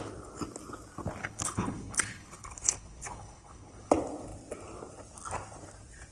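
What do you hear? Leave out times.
Close-up eating of crisp deep-fried puris with potato curry: pieces torn off by hand and chewed, giving irregular crunches and crackles throughout.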